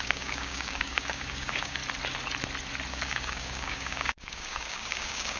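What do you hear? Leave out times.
Light rain pattering steadily on the street and the piled debris, an even hiss full of tiny crackling drops.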